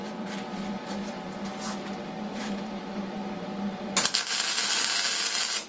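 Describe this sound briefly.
Arc welder laying short tack welds on steel.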